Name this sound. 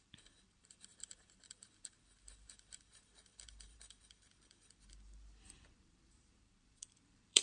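pencil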